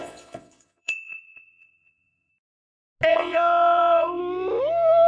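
A short crash, then a single bright ding that rings and fades over about a second and a half. After a moment of silence, a loud, drawn-out yell begins near the end, held on a few stepped pitches.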